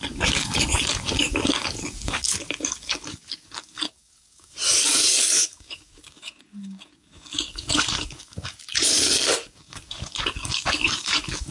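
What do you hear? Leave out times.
Close-miked eating: wet chewing and crunching, with slurps of broth from a wooden spoon, in irregular bursts throughout.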